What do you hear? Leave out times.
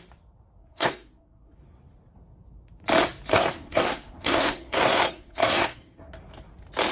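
Ratchet running down the connecting-rod cap bolts: a few single clicks.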